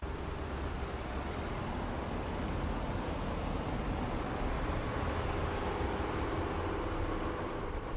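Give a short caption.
A large knife crunching through a porchetta's crackling skin, crisp clicks over a steady hum. After a sudden cut, a steady low rumble of outdoor street noise.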